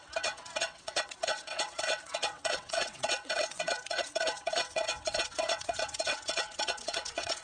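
Children banging metal pan lids, pots and pails with wooden spoons: a dense, irregular clatter of metal strikes, several a second, each with a short metallic ring.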